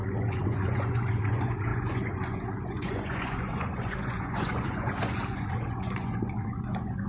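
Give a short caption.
River water lapping and trickling, with a low steady hum underneath.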